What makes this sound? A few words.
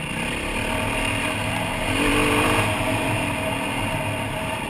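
dirt bike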